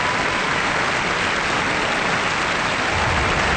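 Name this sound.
crowd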